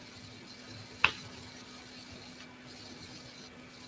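One sharp snip of scissors cutting through rattail satin cord, about a second in; otherwise quiet, with a faint steady hum.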